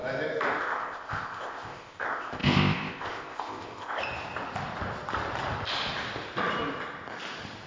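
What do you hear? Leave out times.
Table tennis ball played back and forth in doubles: a run of sharp clicks as the ball strikes the bats and bounces on the table, over several exchanges.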